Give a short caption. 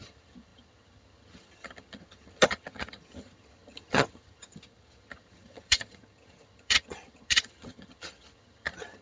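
Scattered metal clicks and clinks of a screwdriver and screws being worked out of a steel power-supply chassis.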